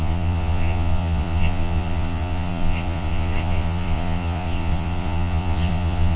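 Steady low rumble of idling vehicle engines, with faint short high chirps now and then.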